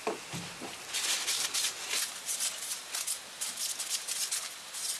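Paper towel rustling and rubbing over a metal drill chuck as it is wiped down with acetone, faint short strokes in an uneven rhythm, starting about a second in after a couple of soft knocks.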